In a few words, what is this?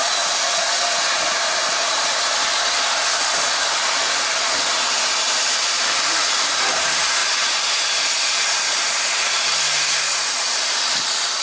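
steam locomotive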